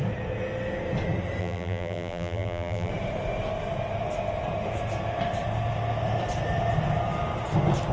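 Sotetsu 20000 series train's Hitachi SiC-VVVF inverter and traction motors whining, the tones climbing slowly in pitch as the train accelerates, over a steady rumble of wheels on rail.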